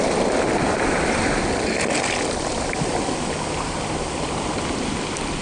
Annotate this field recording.
Sound of the sea, with waves lapping on the gravels, in Cayeux. It's a shingle beach. This is the end of the high tide with small waves. This sound is an anniversary. It's exactly now the 100 days of radio Aporee. ♪ღ♪*•.¸¸¸.•*¨¨*•.¸¸¸.•*•♪ღ♪¸.•*¨¨*•.¸¸¸.•*•♪ღ♪•*•.¸¸¸.•*•♪ღ♪, ♪ღ♪░H░A░P░P░Y░ B░I░R░T░H░D░A░Y░░♪ღ♪, *•♪ღ♪*•.¸¸¸.•*¨¨*•.¸¸¸.•*•♪¸.•*¨¨*•.¸¸¸.•*•♪ღ♪••.¸¸¸.•*•♪ღ♪¸. ______(¯`v´¯)_______(¯`v´¯) Thank you udo, ____ (¯`(✦)´¯) _____(¯`(✦)´¯)Thank you udo, ___¶¶ (_.^._)¶¶___¶¶¶(_.^._)¶¶ Thank you udo, _¶¶¶¶¶¶¶¶¶¶¶¶¶_¶¶¶¶¶¶(¯`v´¯)¶¶Thank you udo, ¶¶¶¶¶¶¶¶¶¶¶¶¶¶¶¶¶¶¶¶(¯`(✦)´¯)¶ Thank you udo, ¶¶¶¶¶¶¶¶¶¶¶¶¶¶¶¶¶¶¶¶¶(_.^._)¶¶¶Thank you udo, ¶¶¶¶¶¶¶¶¶¶¶¶¶¶¶¶¶(¯`v´¯)¶¶¶¶¶¶ Thank you udo, _¶¶¶¶¶¶¶¶¶¶¶¶¶¶¶(¯`(✦)´¯)¶¶¶¶Thank you udo, ___¶¶¶¶¶¶¶¶¶¶¶¶¶¶(_.^._)¶¶¶¶Thank you udo, _____¶¶¶¶¶¶¶(¯`v´¯)¶¶¶¶¶¶¶Thank you udo, _______¶¶¶¶(¯`(✦)´¯)¶¶¶¶Thank you udo, _________¶¶¶(_.^._)¶¶¶Thank you udo, ___________¶¶¶¶¶¶¶¶Thank you udo, ______________¶¶¶Thank you udo